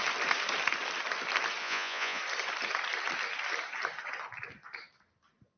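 Audience applauding: dense, overlapping hand claps that thin out and die away about four and a half seconds in.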